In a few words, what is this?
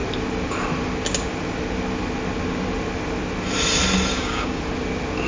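mouse click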